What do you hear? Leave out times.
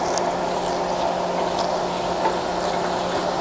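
Hot oil bubbling steadily inside a closed electric deep fryer.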